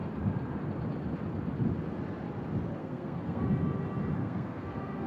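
Gusty outdoor rumble of wind on the microphone over distant harbour noise, uneven and low. A few faint steady tones come in about three seconds in.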